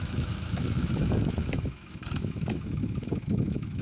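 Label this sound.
tractor engine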